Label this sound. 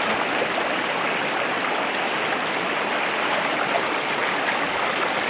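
stream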